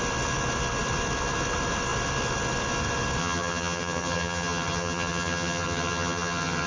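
Steady hum and hiss of a small water-circulation pump and ultrasonic tank running, with a few faint steady high tones.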